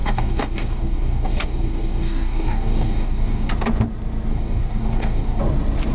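Suzuki Carry kei truck's three-cylinder 660 cc engine idling steadily, heard inside the cab. There are a few light clicks, and a louder clunk about three and a half seconds in as the gear lever is moved.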